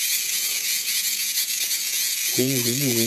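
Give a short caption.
Hand-crank dynamo LED flashlight being wound.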